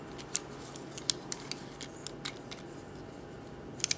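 Plastic parts of a Transformers Deluxe Ratchet action figure clicking as it is handled and transformed: scattered small clicks, then a quick cluster of clicks near the end.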